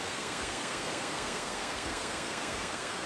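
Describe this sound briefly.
Yudaki Falls, a 70-metre cascade sliding down a rock face, making a steady rushing roar of falling water; the flow is high.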